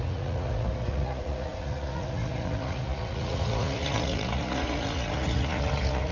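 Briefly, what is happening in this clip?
A steady low mechanical hum, a stack of even tones like an engine or motor running, goes on throughout.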